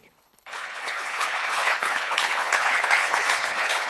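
Audience applauding: a dense mass of hand claps that starts abruptly a little under a second in and carries on steadily.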